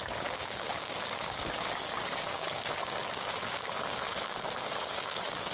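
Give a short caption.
Mutton curry with sorrel leaves bubbling and sizzling in an iron wok over a wood fire.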